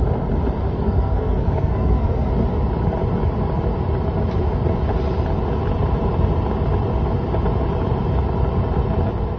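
Ryobi P3180 hybrid forced-air propane heater running: its lit burner and blower give a steady rumble.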